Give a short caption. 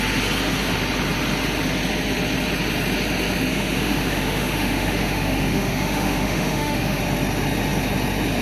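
JCB backhoe loader's diesel engine running steadily while it works the backhoe arm digging soil.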